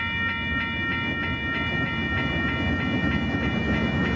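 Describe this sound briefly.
TasRail TR-class diesel locomotives hauling a loaded coal train over a level crossing.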